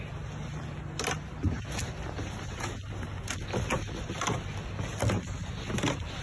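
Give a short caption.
Footsteps on wooden deck boards and steps: a run of irregular knocks and thumps.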